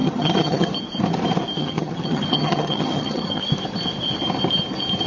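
Dogsled runners scraping and hissing over hard, icy packed snow as the team pulls the sled. A thin high ringing runs steadily over the scraping.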